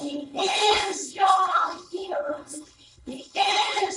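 A woman singing a gospel hymn without accompaniment, in drawn-out, bending notes with no clear words.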